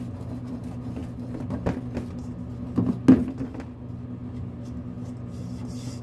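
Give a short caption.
Hands mixing and rubbing buckwheat flour in a stainless steel bowl, a soft scratchy rubbing.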